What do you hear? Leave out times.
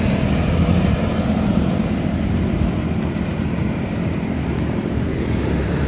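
Road traffic: motor vehicle engines running steadily.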